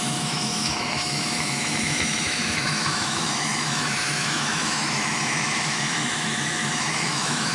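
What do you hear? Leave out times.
Shop vacuum running with a narrow homemade nozzle made from a quarter-inch hose, sucking up sawdust. A steady rush of air with a constant whine, the hiss shifting as the nozzle moves over the dust.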